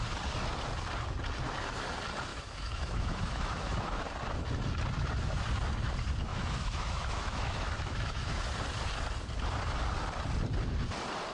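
Wind rushing over the microphone while riding down a ski slope at speed, with the scraping hiss of edges on groomed snow that eases and swells every couple of seconds as the rider turns.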